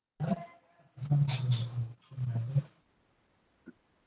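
A man's voice coming through a video call, garbled and breaking up in three short stretches so no words can be made out, the sign of a poor connection.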